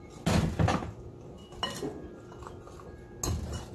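Metal spoon clinking against a glass mixing bowl while stirring flour: several sharp clinks with a short ring, the loudest about half a second in.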